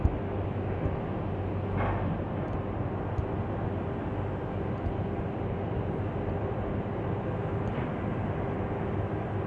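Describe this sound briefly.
CC206 diesel-electric locomotive's V8 diesel engine running with a steady low drone.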